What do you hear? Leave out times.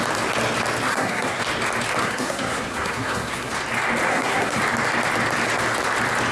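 Audience applause.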